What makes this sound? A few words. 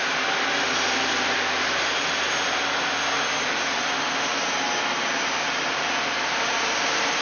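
table saw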